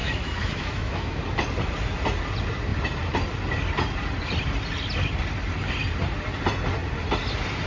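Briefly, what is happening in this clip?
Passenger coaches rolling past, wheels clacking over the rail joints over a steady low rumble.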